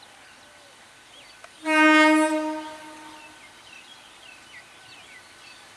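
Electric multiple unit's horn sounding one loud, single-pitched blast about one and a half seconds in that fades out after about a second, with another blast beginning right at the end. Faint bird chirps are heard between the blasts.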